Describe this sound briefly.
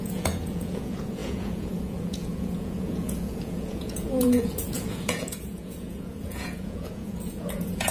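Metal spoon and fork clinking and scraping against a ceramic plate during eating, in many short, irregular clicks, over a steady low hum.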